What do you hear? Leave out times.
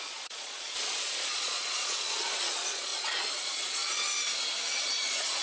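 Model trains running on the layout's track: a continuous high rushing rattle of small wheels on rail.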